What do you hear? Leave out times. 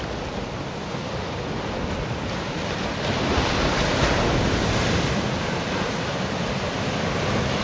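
Sea waves breaking and washing up on a sandy beach.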